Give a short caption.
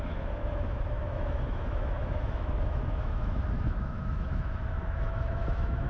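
Heavy wind buffeting the microphone of a 72-volt electric bike at high speed.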